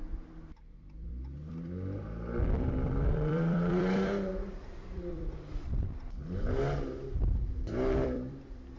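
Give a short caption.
Muffler-deleted 3.6-litre Pentastar V6 of a Ram 1500, heard from inside the cab while driving: the exhaust note climbs in pitch under acceleration and drops back again, several times over.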